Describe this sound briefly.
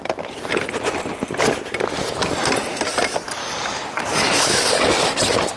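Canvas carry bag rustling and scraping as the folded aluminium legs of a camping table are worked out of it, with irregular knocks and clicks of the metal parts.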